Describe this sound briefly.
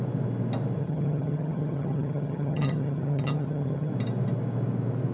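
Steady hum of commercial kitchen machinery.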